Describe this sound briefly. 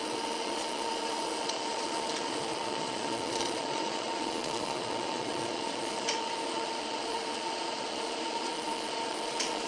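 TIG welding arc running steadily as a joint is welded up: a continuous hiss with a constant hum.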